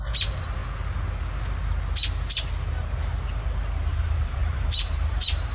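An adult female American robin giving short, sharp alarm calls, five notes mostly in pairs: urgent, angry scolding at an intruder near her nest of young, over a steady low rumble.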